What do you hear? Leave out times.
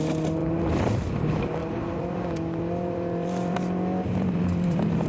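Citroën Saxo VTS's four-cylinder engine at racing speed, heard from inside the car under hard acceleration.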